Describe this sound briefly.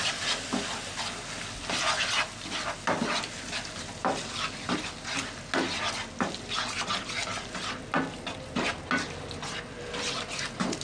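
Spatula scraping and turning ham, tofu and scrambled egg in a sizzling non-stick frying pan.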